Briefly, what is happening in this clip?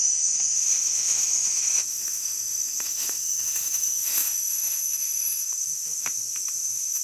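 Steady high-pitched drone of insects, with scattered small clicks and crackles of dry leaves and twigs being handled as mushrooms are dug out of the leaf litter.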